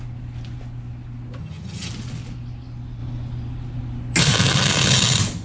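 Miller-Matic 252 MIG welder striking an arc on the steel hitch plate. It lays a loud tack weld of about a second, then a brief second blip of arc just after. A steady low hum runs underneath.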